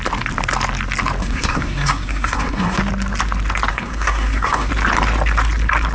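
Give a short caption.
Common warthogs feeding on alfalfa pellets close up: a rapid, irregular crunching of the pellets being chewed and nosed through.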